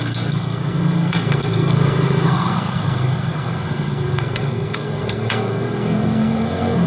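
A handful of sharp clicks and taps from small plastic and metal parts as the vape mod's circuit board is fitted back into its metal casing. Under them runs a steady low engine-like drone that dips and then rises in pitch near the end.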